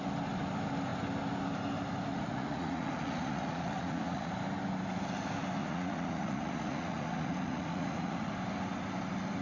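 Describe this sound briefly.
John Deere 7750i forage harvester running under load while chopping maize.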